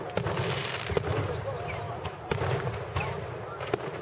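Aerial fireworks bursting: a series of sharp bangs and crackles, about five loud reports spread through the few seconds, over a steady background rumble.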